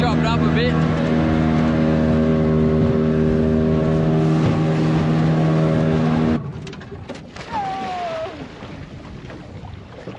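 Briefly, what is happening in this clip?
Outboard motor on a small aluminium tinny running steadily under way, a loud even drone.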